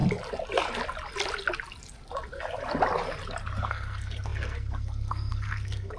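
Kayak paddle dipping and pulling through water, with splashes and drips off the blade. A low steady rumble joins in about three and a half seconds in.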